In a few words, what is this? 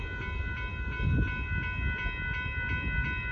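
crossing bell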